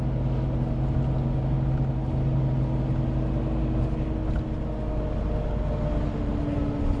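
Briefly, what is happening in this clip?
Volvo B9TL double-decker bus running on the move, heard from inside the saloon. Its six-cylinder diesel engine rumbles beneath steady whining tones.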